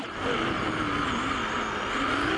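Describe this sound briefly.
FPV racing quadcopter's brushless motors and propellers whining, the pitch gliding up and down with the throttle.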